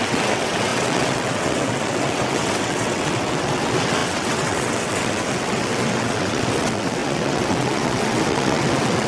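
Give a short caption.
Whitewater rapids rushing steadily over rocks, an even, unbroken hiss of falling and churning water.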